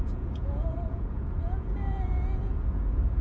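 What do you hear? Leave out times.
A woman talking almost without pause over the steady low rumble of a car on the road, heard from inside the cabin.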